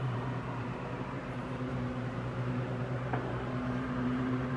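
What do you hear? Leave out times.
A steady low hum of a machine running in the background.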